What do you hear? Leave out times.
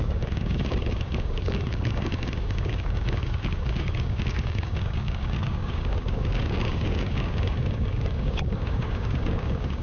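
Wind buffeting the microphone of a handlebar-mounted action camera on an electric mountain bike ridden along a dirt forest track, over a steady rumble from the tyres and frame, with scattered small clicks and rattles.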